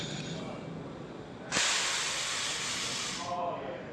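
Compressed air hissing from a small hand-operated air valve on a spring-return pneumatic rotary actuator. It starts sharply with a click about two seconds in, runs for about a second and a half and then stops.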